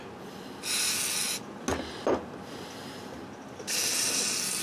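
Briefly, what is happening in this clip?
Aerosol can of silicone lubricant sprayed in four bursts onto an automatic locking hub.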